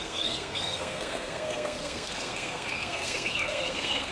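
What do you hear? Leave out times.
A chorus of many birds chirping.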